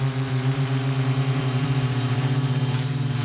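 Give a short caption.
Hexacopter drone's motors and propellers humming steadily in flight.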